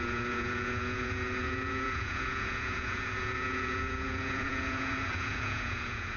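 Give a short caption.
HM 125 Derapage's two-stroke single-cylinder engine pulling along in gear.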